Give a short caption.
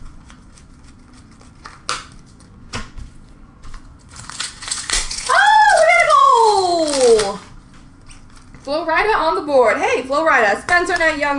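Plastic and foil trading-card pack wrappers crinkling and tearing open, in quick crackly bursts.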